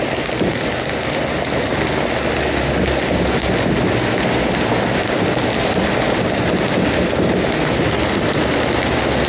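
Diced chicken sizzling in hot coconut oil in a frying pan over high heat, a steady crackle with scattered pops as the pieces sear and brown.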